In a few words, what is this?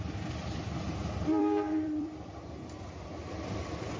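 train horn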